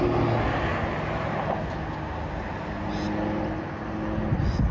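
A Lamborghini Gallardo's V10 engine driving past and fading away, leaving road traffic noise. A second car's engine hum comes up and passes near the end.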